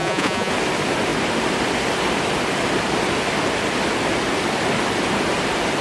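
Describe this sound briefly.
Mountain stream water rushing and splashing over boulders, a steady rush.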